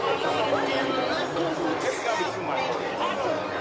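Street crowd chatter: many voices talking at once, overlapping into a continuous babble with no single speaker standing out.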